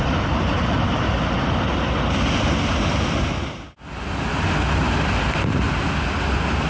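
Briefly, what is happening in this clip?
Waterfall and rocky stream rushing.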